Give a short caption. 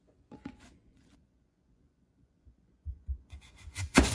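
Vegetables and radish chunks being packed into an earthenware crock by hand.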